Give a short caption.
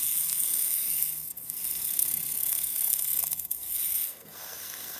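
Nema 17 stepper motor turning a 3D-printed strain wave gear, a steady mechanical whir with a high whine and a low hum.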